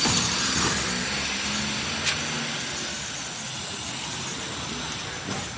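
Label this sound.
car engine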